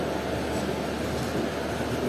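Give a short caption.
LHB passenger coaches of an arriving express rolling past along the platform: a steady rumble and rush of wheels on rails with a low hum beneath.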